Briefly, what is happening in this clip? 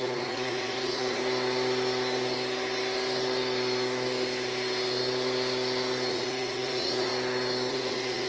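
Echo handheld two-stroke leaf blower running steadily at high throttle.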